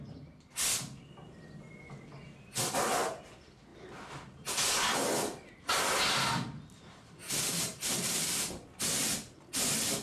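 About eight short bursts of loud hissing spray at uneven intervals, each lasting well under a second.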